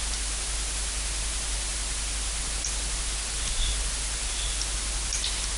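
A few faint computer mouse clicks: one about halfway through and two in quick succession near the end, over a steady low hum.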